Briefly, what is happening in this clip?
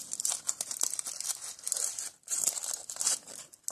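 Coloured foil wrapping crinkling and tearing as it is peeled off a small toy car.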